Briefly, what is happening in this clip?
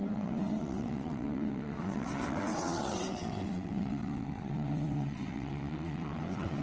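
Speedway standard saloon race car engines running hard, their pitch rising and falling over and over as the cars lap the dirt track, with more than one engine heard at once.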